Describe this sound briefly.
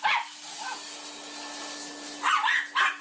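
Two Cairn terriers bark in rapid volleys of short, sharp barks at a running Numatic Hetty cylinder vacuum cleaner, whose steady motor hum carries on underneath.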